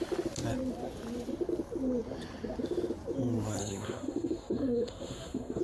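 Pigeons cooing, one low coo after another with several birds overlapping. A single sharp click sounds about half a second in.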